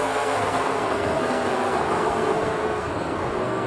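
A pack of late model street stock cars on a dirt oval under green-flag racing, many V8 engines at full throttle together, loud and steady.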